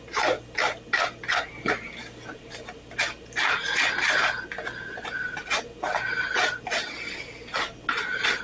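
A utensil scraping the inside of a clear plastic bowl of food, a run of short, irregular scraping strokes, some with a thin squeak.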